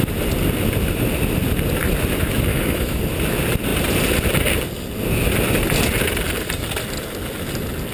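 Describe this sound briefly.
Wind buffeting a helmet-mounted GoPro's microphone over the steady rumble and rattle of a downhill mountain bike rolling fast over a dirt trail.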